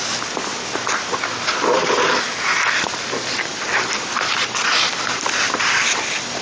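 Handling noise from a soft roll-up case of lock picks: soft rustling with scattered small clicks and taps.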